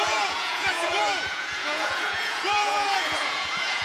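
Repeated dull thuds of ground-and-pound punches landing on a fighter pinned against the cage, under shouting voices.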